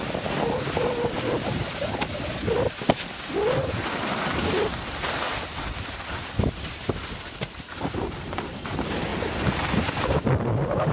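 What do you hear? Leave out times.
Wind buffeting the microphone of a moving camera, over the continuous hiss and scrape of riding down packed snow, with scattered knocks and bumps.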